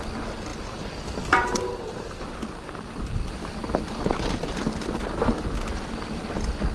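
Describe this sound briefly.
Scott Genius 950 full-suspension mountain bike being ridden along a dirt singletrack: a steady rumble of tyres and wind on the GoPro's microphone, with frequent clicks and rattles from the chain and frame over bumps.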